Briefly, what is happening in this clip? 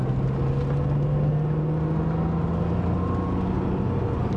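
Car engine heard from inside the cabin, steady and fairly loud. It rises in pitch as the car accelerates and drops back at each gear change, several times over.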